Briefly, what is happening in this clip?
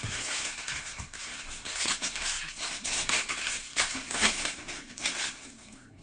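Plastic wrappers of Panini Prizm basketball cello packs crinkling and tearing as the packs are ripped open by hand.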